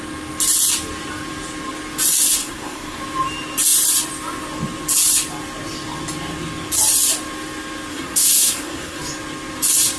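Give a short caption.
Electric arc welder making short welds on a galvanized-steel cart frame.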